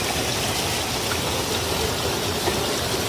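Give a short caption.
Water splashing and rushing steadily over a small cascade between boulders in a rocky forest stream.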